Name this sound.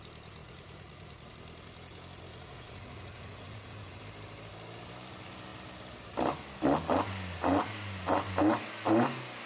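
car engine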